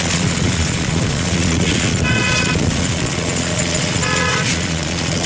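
Farmall Super H's four-cylinder engine running steadily under load as it pulls a McCormick-Deering grain binder, with the binder's mechanism working in the field. Two short horn-like toots sound about two and four seconds in.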